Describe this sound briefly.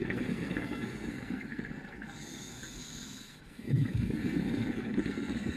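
Scuba diver breathing through a regulator underwater: a short hiss on each inhale.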